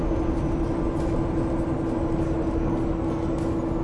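Steady engine and road noise inside the cab of a semi-truck under way, with one constant hum.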